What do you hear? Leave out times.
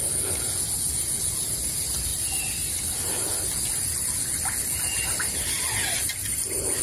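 A steady high-pitched hum over faint, even outdoor background noise.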